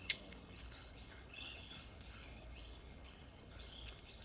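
A sharp click of climbing hardware being handled on the rope rig about a third of a second in, and a smaller click near the end. Through the middle a bird calls a run of short, evenly repeated high chirps over a steady low rumble.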